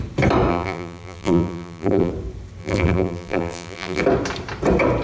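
Toyota front axle shaft being pushed and twisted into the axle housing, giving a series of irregular metal clunks and knocks. The inner splines have not yet lined up with the differential.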